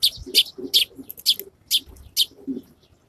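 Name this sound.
sparrow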